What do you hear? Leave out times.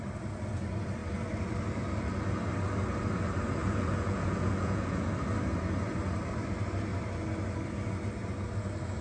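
Lellaluka air fryer running at 200 °C: a steady whir from its fan, with a faint hum.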